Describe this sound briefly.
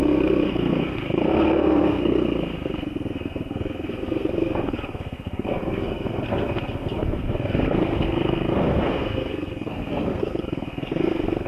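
Off-road enduro motorcycle engine heard from the rider's helmet camera, revving up and easing off as the bike is ridden over a rocky dirt track.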